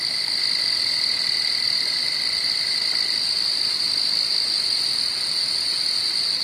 Recorded with a pair of DPA4060's into a Marantz PMD661
TX, USA, 26 October 2015